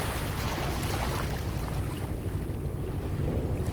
龍門村, Huxi Township - At the beach
At the beach, Sound of the waves
Zoom H2n MS +XY
21 October, 10:28